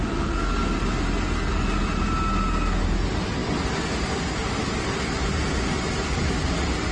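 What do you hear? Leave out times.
ZF Ecomat IV 6HP504C automatic gearbox and driveline of a Scania K230UB bus, heard through an open floor hatch while the bus drives: a loud mechanical rumble with a faint gear whine.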